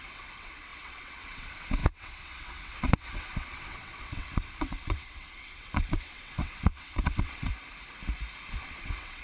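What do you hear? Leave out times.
Wakeboard skimming over choppy water with a steady hiss of spray, broken by frequent low thumps and buffets.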